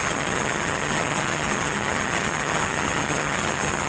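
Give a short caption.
Light aircraft in flight: a steady rush of wind over an outside-mounted camera with the engine and propeller drone underneath.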